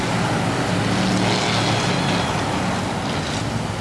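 Ice-racing car engines running as the cars circle the track: a steady engine drone over a noisy hiss that swells a little about a second in.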